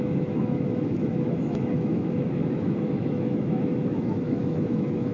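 Jet airliner cabin noise heard from a window seat: the steady roar of the underwing turbofan engine and airflow, with a constant hum running through it.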